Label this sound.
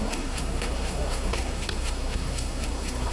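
clock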